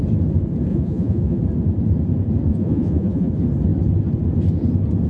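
Steady low roar of jet engines and rushing air heard inside the cabin of an Airbus A320-family airliner climbing shortly after takeoff.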